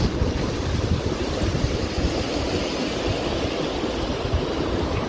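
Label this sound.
river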